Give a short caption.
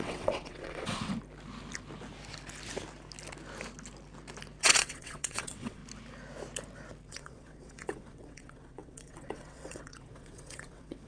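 Fuchka (pani puri) being bitten and chewed: the crisp fried shells crunch at irregular moments between stretches of wet chewing.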